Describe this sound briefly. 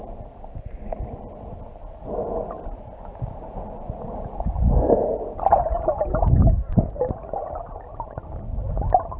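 Muffled underwater water noise while snorkelling: gurgling and sloshing with irregular low thumps as the swimmer moves through the water.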